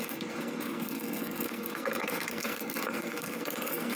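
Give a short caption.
Paper banknotes rustling and crinkling as they are handled and slid into clear plastic binder pockets, with many small quick clicks and crinkles throughout. A faint steady hum runs underneath.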